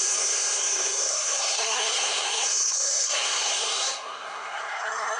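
Electric motors of a hobby RC excavator whining in short runs as the bucket scoops dirt and the boom lifts it. Each run holds a steady pitch that glides up as it starts and drops away as it stops, several in a row.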